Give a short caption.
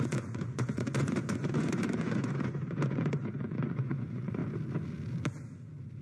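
Aerial fireworks display going off in a dense finale: many rapid bangs and crackling bursts packed closely together.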